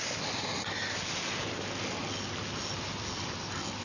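Steady rushing noise of wind on the microphone, with a sharp click just after the start and another near the end.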